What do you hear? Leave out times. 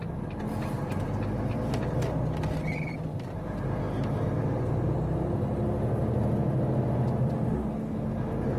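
Volvo FH truck's six-cylinder diesel engine, heard from inside the cab, idling with a regular ticking.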